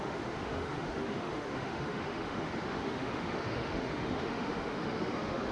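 Steady rush of a fast-flowing mountain stream.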